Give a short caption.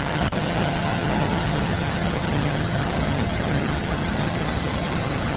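Slow, jammed road traffic: lorries and cars passing close by with engines running.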